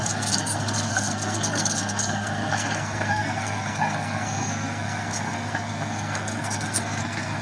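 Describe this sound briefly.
Hitachi crawler excavator's diesel engine idling.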